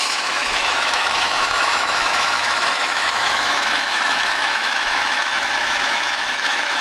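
Hand-held propane–oxygen torch burning with a steady, loud hiss as its flame heats a fluxed strip of copper.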